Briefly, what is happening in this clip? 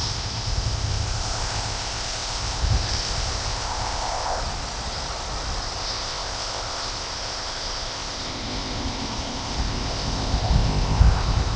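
A freight train's wheels rumble on the rails, fading as it moves away, over a steady high buzz of insects.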